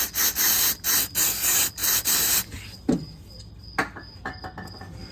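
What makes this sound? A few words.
aerosol spray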